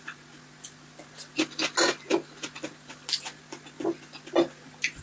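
Metal fork and spoon clicking and scraping against a ceramic bowl of noodles while eating, a scatter of faint sharp ticks with the loudest about one and a half seconds in. A faint steady low hum runs underneath.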